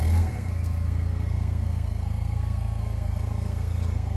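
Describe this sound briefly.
Toyota forklift's engine running and revving up and down several times as the truck manoeuvres a pallet, with a couple of short clunks.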